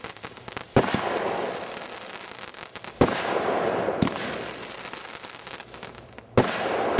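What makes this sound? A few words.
fireworks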